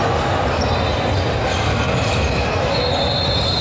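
Basketball bouncing on a hardwood gym court amid steady crowd and game noise in a large hall, with a thin high squeak about three seconds in.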